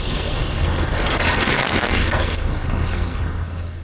Sound effects > Other mechanisms, engines, machines
Ride by of an old Panasonic (!) 10 speed coasting down a roughly paved road. Recorded by a Tascam X8 in stereo 1 foot off the ground pointing at the pedals; so the bike pans from one side to the other as it passes.